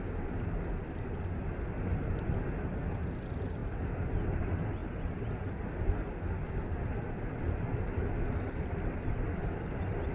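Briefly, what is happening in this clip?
A tall waterfall pouring into its plunge pool, a steady rushing noise heaviest in the low end. Faint high chirps come a few times.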